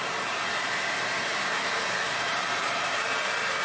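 Handheld hair dryer running steadily, a constant rush of air, blow-drying a wet puppy's coat.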